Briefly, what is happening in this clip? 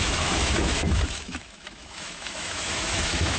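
Plastic bin bags and rubbish rustling and crackling as gloved hands rummage through a dumpster, with dull knocks and thumps as items shift.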